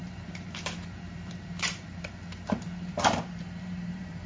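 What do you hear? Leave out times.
Packing tape being handled at a handheld dispenser.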